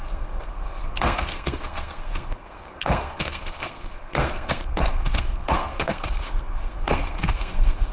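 Splitting axe chopping logs on a chopping block: about half a dozen sharp cracks of the blade into wood, the first about one and a half seconds in and then roughly one a second, with smaller knocks between them.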